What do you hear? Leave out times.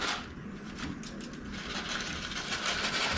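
Whole black peppercorns rattling as they are shaken from a plastic packet, with the packet crinkling; the shaking comes in spells.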